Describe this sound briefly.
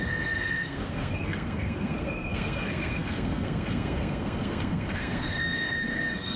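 Long intermodal container freight train rolling past, its wagons' wheels rumbling and clacking over the rail joints.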